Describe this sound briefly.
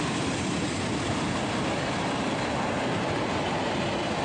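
Loaded freight wagons of a steel train rolling past at speed, the wheels making a steady rolling racket on the rails.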